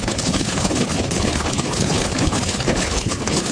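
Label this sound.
rain on car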